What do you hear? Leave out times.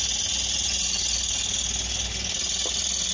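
2003 Toyota Yaris idling, heard from underneath the car, with a continuous high-pitched chirping over the low engine rumble; the cause of the chirp is unknown.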